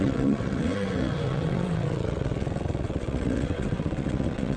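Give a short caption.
Motor vehicle engines running and revving, their pitch rising and falling again and again.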